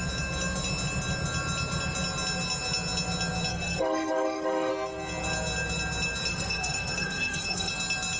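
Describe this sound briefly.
Sacramento Northern No. 402 diesel switcher locomotive's engine running steadily.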